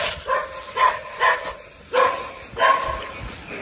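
A dog barking repeatedly, six short barks about half a second apart, dying away after about three seconds.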